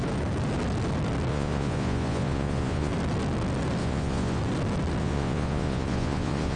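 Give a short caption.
Loud, steady engine drone mixed with rushing wind and water noise, from high-speed powerboat running.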